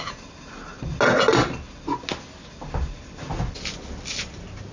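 Pots and kitchen utensils clattering as they are handled, loudest about a second in, with a sharp clink a moment later. Near the end come two short scraping strokes of a knife peeling an onion.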